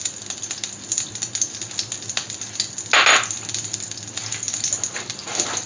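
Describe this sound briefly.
Butter melting and sizzling faintly in a hot nonstick frying pan.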